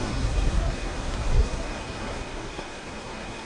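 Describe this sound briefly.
Open wood fire burning under a large pan: a steady hiss with a few faint crackles.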